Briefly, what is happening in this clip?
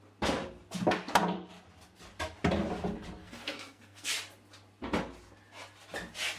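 A DeWalt job site table saw is lifted out of a plywood box and set down on a concrete floor, and the empty box is turned over. The result is an irregular run of wooden knocks, scrapes and thuds.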